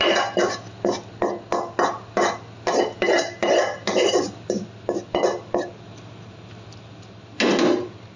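Spatula scraping and knocking against a non-stick wok as the last of a stir-fry is emptied out, quick repeated strokes about three a second that stop about six seconds in. Near the end, one louder clatter as the wok is set back down on the gas stove.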